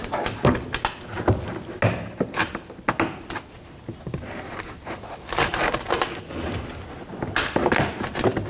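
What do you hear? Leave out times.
Stiff plastic splash shield and wheel-well liner being handled and fitted: irregular crinkling, scraping and sharp clicks as the panel is worked into place and push-in retaining clips are pressed home. A few louder knocks stand out.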